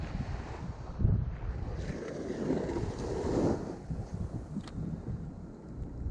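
Small surf washing up a sandy beach, with wind buffeting the microphone; a louder wash of water swells and fades about two and a half seconds in.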